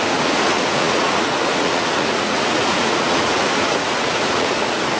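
Steady, loud rush of turbulent white water pouring through a dam gate into an irrigation canal.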